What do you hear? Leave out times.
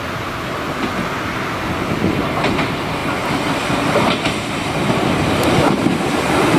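Ichibata Electric Railway 2100 series electric train approaching and passing close by, growing louder, with its wheels clacking over rail joints several times.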